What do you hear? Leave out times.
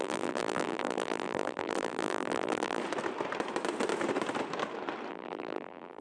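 Aerial fireworks display: a dense barrage of rapid pops and bangs from bursting shells.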